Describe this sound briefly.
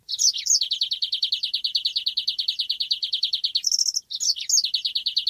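Male streaked weaver (manyar) singing in full voice.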